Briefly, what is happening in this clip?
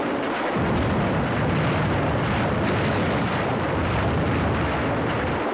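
Truck-mounted rocket launchers firing salvos: a loud, unbroken rushing noise with rapid crackling throughout.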